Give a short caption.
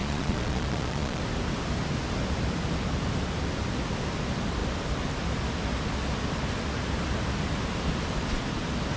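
Mountain stream water flowing, a steady unbroken rush.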